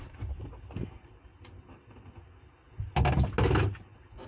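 Battery cables being pulled and pushed through the gap under a boat's side deck: rubbing, light knocks and a click about a second in, with a louder scraping clatter about three seconds in.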